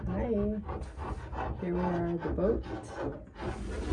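A woman's short wordless vocal sounds, hums like 'mm-hmm', three of them, over steady rubbing and clicking handling noise.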